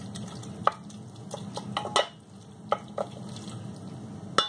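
Wooden spoon stirring and tossing spaghetti through tomato passata in a stainless steel saucepan, with wet scraping and scattered taps of the spoon against the pan. Near the end come a few quick, ringing clinks of crockery or metal.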